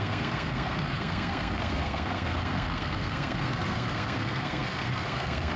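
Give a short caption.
Lego 9V train running along its track, heard from a camera riding on it: a steady noisy rattle of the wheels and motor on the rails.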